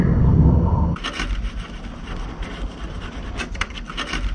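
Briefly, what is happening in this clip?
A thin hand blade scraping and cutting at old silicone sealant along a wooden window frame set in brick, with scattered small clicks.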